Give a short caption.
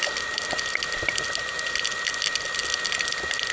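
Underwater water noise: a steady hiss full of sharp clicks and crackles.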